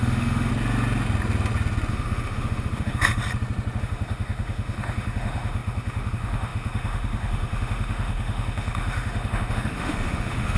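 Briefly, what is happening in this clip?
TGB Blade 425 quad's engine running under way over rough ground, rising and easing with the throttle several times, with a few sharp knocks over the bumps.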